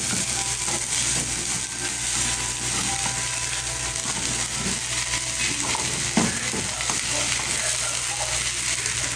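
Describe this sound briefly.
Egg pan pie frying in oil in a frying pan, a steady sizzle, with a few sharp clicks and scrapes of a slotted metal spoon against the pan as it is worked loose where it stuck.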